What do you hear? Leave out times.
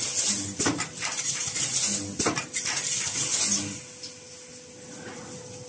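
Heavy-duty wire mesh resistance welding machine running its cycle.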